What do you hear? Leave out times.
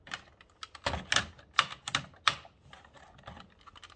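Sharp plastic clicks and clacks from a coin mechanism being handled as its hinged gate is swung open.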